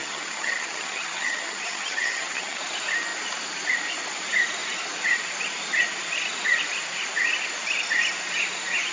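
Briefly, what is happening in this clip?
Forest ambience: a steady high insect hum.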